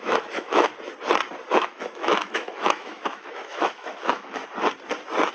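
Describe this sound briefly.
Rapid, dense crunching of a block of refrozen ice with mixed berries as it is bitten and chewed close to the microphone.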